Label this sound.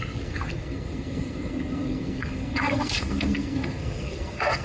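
fishing tackle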